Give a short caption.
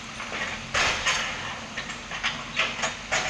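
Diesel engine of a backhoe loader running steadily during building demolition.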